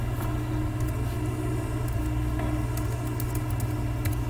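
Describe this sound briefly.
Steady low hum and hiss of background noise under a computer screen recording, with a few faint clicks.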